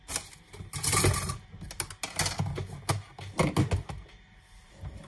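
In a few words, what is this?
drone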